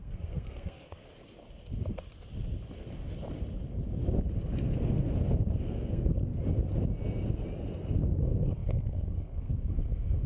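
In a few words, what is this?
wind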